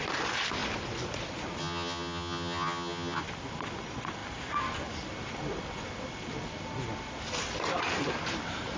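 Tennis ball and racket sounds on a clay court: a run of light, sharp taps about every half second through the middle, then a louder burst of sound near the end.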